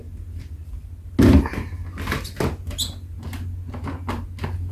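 Plastic clunks and clicks of a Magic Bullet blender cup being taken off its motor base and its blade unit unscrewed. There is one louder clunk about one and a half seconds in, then a string of lighter clicks.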